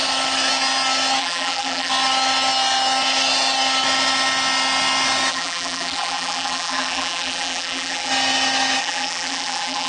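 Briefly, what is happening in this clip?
Handheld electric heat gun running steadily, its fan motor giving a constant hum over a rush of blown air as it warms masking tape on a freshly painted panel.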